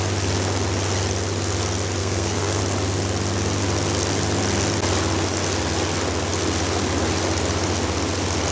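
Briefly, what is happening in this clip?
Avro Lancaster bomber's Rolls-Royce Merlin V12 piston engines running on the ground with propellers turning, a loud, steady drone.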